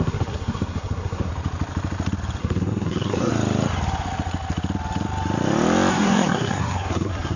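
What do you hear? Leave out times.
Trail motorcycle engine idling.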